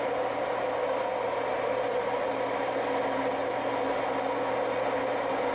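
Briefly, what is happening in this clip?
Vacuum cleaner running steadily: an even rush of air with a constant motor whine.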